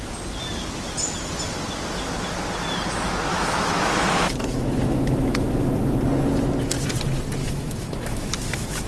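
Police car driving on a bush track: engine and tyre noise build as it approaches, then about halfway through it gives way suddenly to a steadier, lower engine hum heard from inside the car.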